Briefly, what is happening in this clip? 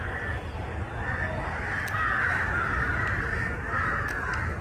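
Crows cawing over and over, in runs of several short calls, with a steady low rumble beneath and a few faint sharp clicks now and then.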